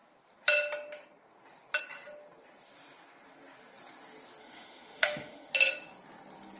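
Metal spoon clinking against a glass mixing bowl while ladling pancake batter, four sharp clinks that each ring briefly: one about half a second in, one about one and a half seconds in, and a quick pair near the end.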